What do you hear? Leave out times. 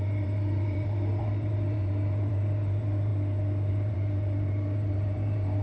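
Running noise of a Queensland Rail EMU electric multiple-unit train heard inside the carriage.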